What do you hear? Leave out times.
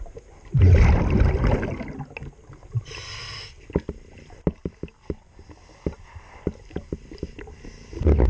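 A diver breathing through a regulator underwater: a hissing inhale.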